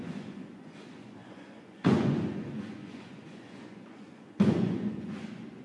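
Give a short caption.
Feet landing hard during box jumps on a wooden plyometric box.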